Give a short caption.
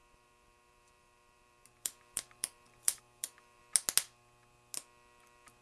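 Homemade transformer, wound on an induction motor's stator core, humming steadily on mains power. A screwdriver shorting across its low-voltage coil leads makes sharp snapping clicks of arcing.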